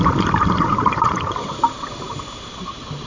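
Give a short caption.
Scuba diver breathing through a regulator underwater.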